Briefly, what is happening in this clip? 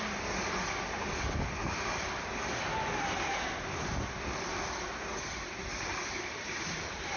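A Stadler FLIRT passenger train in Greater Anglia livery passes close by at speed, with a steady rush of wheels on rail and air.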